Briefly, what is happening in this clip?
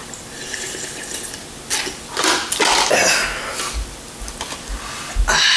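A man drinking punch from a plastic cup.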